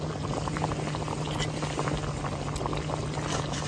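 Spicy chicken stew simmering in an aluminium mess tin on a gas camping stove: a dense patter of small bubbling pops over a low, steady hum.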